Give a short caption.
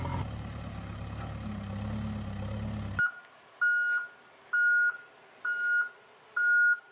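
A steady diesel engine running.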